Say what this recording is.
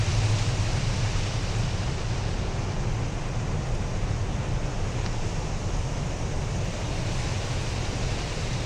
Soundscapes > Nature
Sound taken next to river where long reed-like plants are being blown in the wind. (Some vehicles audible.)